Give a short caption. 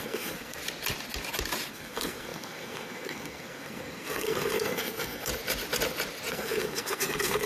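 Irregular sharp clicks and light knocks, some louder than others.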